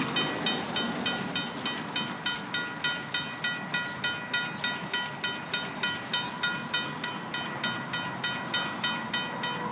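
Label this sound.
crossing bell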